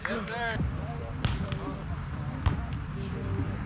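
A volleyball being played: two sharp slaps of the ball being hit by players, about a second apart, with players' shouts at the start.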